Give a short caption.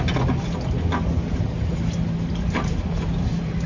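Hand work under the car fitting the cartridge oil filter housing: a few light clicks and scrapes over a steady low hum.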